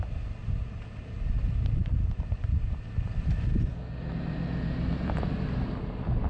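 Wind buffeting the microphone. The Cadillac Escalade's V8 engine runs as the SUV drives slowly past over snow, and its steady low hum comes up clearly from about three and a half seconds in.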